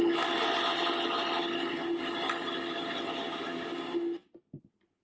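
Countertop blender running steadily, puréeing cooked mushrooms and crème fraîche into a thick cream, then switched off about four seconds in, followed by a few faint knocks.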